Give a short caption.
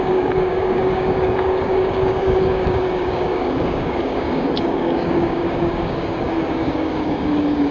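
Electric bike motor whining steadily while riding.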